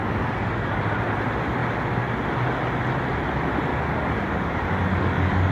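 Steady rushing of a shallow river running over stones, with a low steady hum underneath that grows louder near the end.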